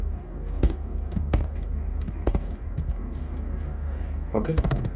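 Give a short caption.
Typing on a computer keyboard: scattered keystroke clicks, a few in quick runs, over a low steady hum.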